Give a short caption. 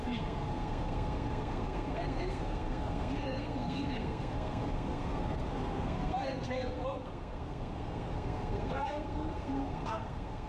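Loud, steady drone of a ship's engine-room machinery, a deep rumble with a constant thin whine above it.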